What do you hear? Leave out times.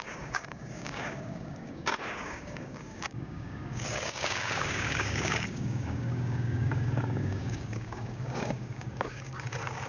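Dry gritty sand crumbling from the hands and pouring into a tub in hissing rushes.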